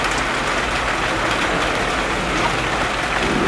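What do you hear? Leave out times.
Steady rain falling.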